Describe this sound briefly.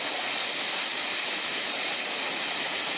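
The steady rush of water pouring down Multnomah Falls, a tall two-tier waterfall.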